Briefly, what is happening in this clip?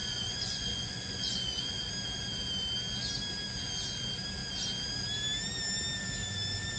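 Meat frying in a pan, with faint short crackles, under a steady high whistling tone that wavers slightly in pitch and a low hum.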